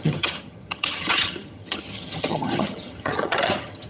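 Handling noises as small objects are moved about: a few sharp clicks and knocks with light rubbing between them, the loudest cluster a little before the end.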